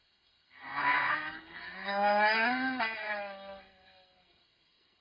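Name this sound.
vocal call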